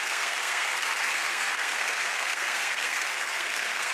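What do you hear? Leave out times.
Audience applauding.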